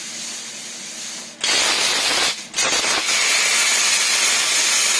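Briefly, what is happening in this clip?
Everlast 62i plasma cutter on a CNC table cutting metal plate.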